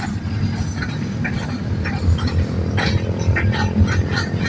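Freight train of loaded coal-hopper wagons rolling slowly past: a low rumble with frequent light, irregular clicks and clinks from the wheels and couplings.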